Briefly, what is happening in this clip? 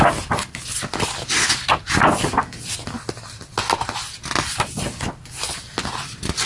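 Photo book pages turned and brushed by hand: repeated short paper swishes and rustles, irregular, with small taps of the pages settling.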